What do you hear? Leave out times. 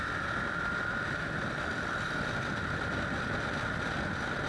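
Kawasaki ER-6 649 cc parallel-twin motorcycle engine pulling away and picking up speed, with the revs rising. Wind noise on the camera grows louder as the bike gets faster.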